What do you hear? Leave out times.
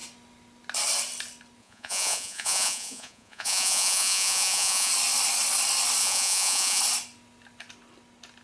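The tiny electric motor and gears of an Adventure Force Nano Racer RC Jeep Gladiator whirring at a high pitch as it drives. It comes in throttle bursts.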